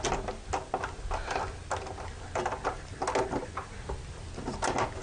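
Screw being turned by hand with a screwdriver into a plastic wall anchor, through the bracket of a sheet-metal rain head: irregular small clicks and scrapes, with a few louder ones about four and a half seconds in.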